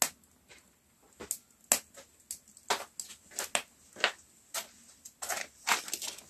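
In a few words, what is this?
handling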